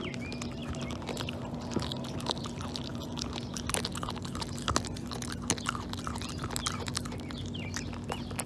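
Maltese dog chewing and licking a piece of raw bone-in chicken, giving faint, irregular wet clicks and bites.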